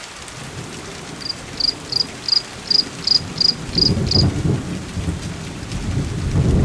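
Fingers rubbing dried masking fluid off a sheet of Nara paper: low, uneven scuffing and rubbing that swells about three and a half seconds in and again about six and a half seconds in. Through the first half there is a run of about nine short high chirps, about three a second.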